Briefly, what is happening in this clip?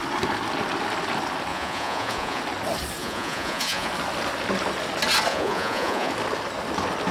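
Masala sizzling steadily in a large aluminium pot as boiled baby potatoes are tipped in and stirred with a steel ladle.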